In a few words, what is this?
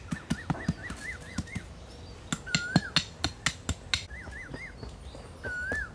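bird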